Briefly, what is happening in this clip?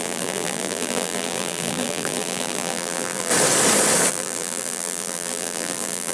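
Food sizzling as it fries in a pan, a steady hiss, with a few sharp clicks.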